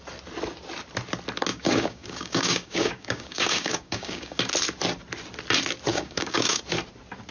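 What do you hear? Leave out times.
Hands squishing and stretching slime.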